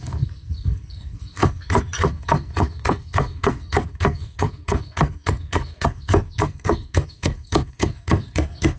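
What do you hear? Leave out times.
A cleaver chopping lemongrass on a thick round wooden chopping block.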